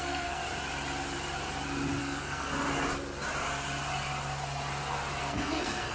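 Carpet-cleaning extraction wand drawn in strokes over carpet: steady vacuum suction hiss over the hum of the extraction machine, with a tone that comes and goes about every second as the wand moves.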